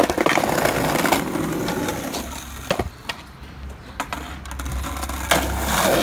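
Skateboard wheels rolling over interlocking paving stones, rattling over the joints, with several sharp clacks of the board in the first second and a half and another about three seconds in.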